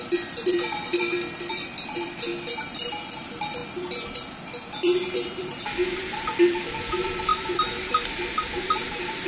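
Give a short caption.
Livestock bells on a herd of goats and sheep clanking and ringing irregularly as the animals move about.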